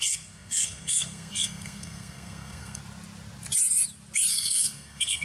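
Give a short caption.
Baby macaque giving a run of short, shrill squeals.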